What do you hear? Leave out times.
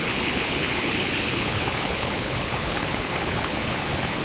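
Muddy floodwater from a debris flow pouring over a roadside retaining wall and rushing across the road: a steady, unbroken rush of water.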